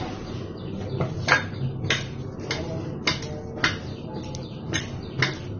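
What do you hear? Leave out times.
Irregular clinks and knocks of a stainless-steel bowl as bread dough is kneaded in it by hand, over a low steady hum.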